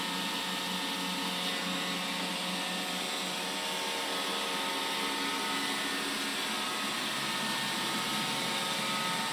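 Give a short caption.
iRobot Roomba 975 robot vacuum running steadily as it cleans a hard laminate floor: a constant motor hum with several fixed pitches over a steady hiss.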